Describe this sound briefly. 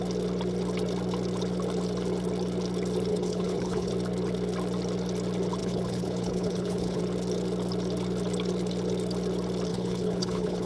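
Aquarium filter running: water trickling and splashing steadily over a low, even hum.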